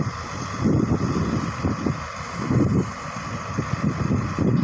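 Hyundai hydraulic excavator's diesel engine running under load as the arm digs, a low rumble that swells and eases every second or so over a steady higher whine.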